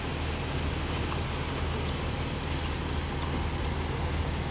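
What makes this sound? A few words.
engine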